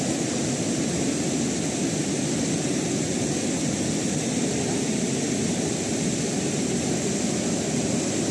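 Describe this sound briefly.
Floodwater from an overflowing lake rushing over its overflow weir and tumbling down the spillway.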